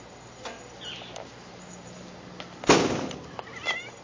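A single sudden loud bump about three seconds in, dying away over about half a second, with a few faint bird-like chirps before and after it.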